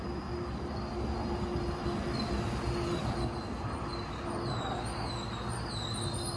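Metrolink commuter train's bi-level passenger cars rolling past close by with a steady rumble. A high, wavering wheel squeal grows from about halfway through as the wheels take the curve.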